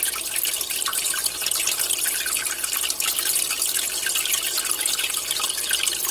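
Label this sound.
aquarium water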